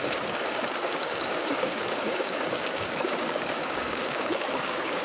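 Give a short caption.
Natural running water flowing steadily: a constant hiss with small splashes and trickles scattered through it.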